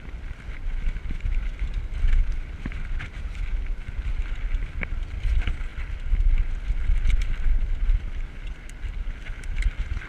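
Diamondback Recoil 29er mountain bike rolling fast over rocky dirt singletrack: tyre noise with frequent rattles and knocks as the bike hits rocks and bumps. Heavy wind rumble on the camera microphone.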